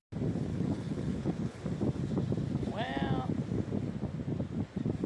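Wind buffeting the microphone in a steady rumble, starting suddenly after a brief dropout. A short pitched call rises and falls about two and a half seconds in, and another comes near the end.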